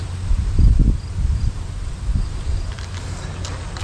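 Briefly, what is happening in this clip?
Wind buffeting the microphone of a camera moving along a dirt trail, with the rumble and rattle of travel over the rough ground.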